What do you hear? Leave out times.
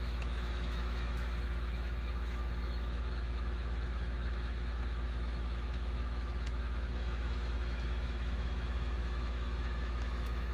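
HO scale model ore train rolling past on the layout: a steady low hum with a light rolling rattle and a few faint clicks.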